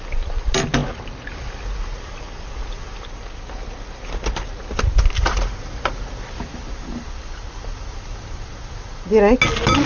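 A metal slotted spoon clinking and knocking against a frying pan and a glass plate as fried pastries are lifted out of hot oil: one knock about a second in, then a cluster of clinks a few seconds later.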